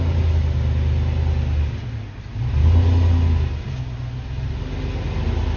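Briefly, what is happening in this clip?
Toyota Tundra pickup engine revving in repeated surges that rise and fall, as the truck reverses up an icy driveway into a garage.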